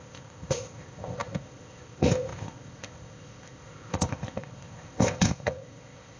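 Irregular sharp clicks and taps, a few at a time. The loudest comes about two seconds in, and a quick cluster of three follows about five seconds in.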